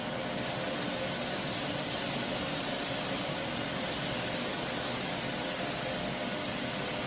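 Fiber laser cutting machine at work cutting gold sheet: a steady hiss with a faint steady hum underneath.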